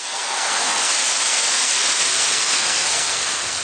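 A turkey-fryer fire erupting all at once: a sudden rush of flame that swells over the first second or so and then slowly eases. It is the flare-up of overheated oil meeting a partially frozen turkey.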